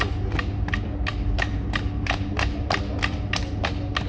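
A group clapping their hands in a steady rhythm, about three claps a second, over a steady low hum.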